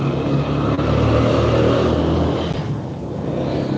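Low engine hum of a vehicle going past, swelling over the first two seconds and fading about three seconds in.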